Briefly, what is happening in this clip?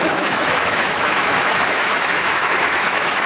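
Studio audience applauding.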